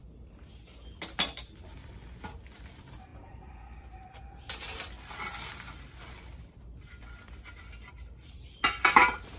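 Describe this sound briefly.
Sparse knocks, scrapes and clatters of bricks, stones and rubble being moved by hand.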